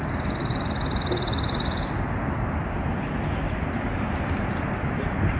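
A small songbird's rapid, even, high-pitched trill lasting about two seconds, over a steady low rumble of background noise.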